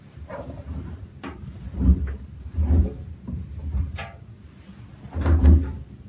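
Laundry being pushed by hand into a stainless steel washing machine drum: a series of dull thuds and fabric rustles as the wash is packed in and the drum knocks, the loudest near the end.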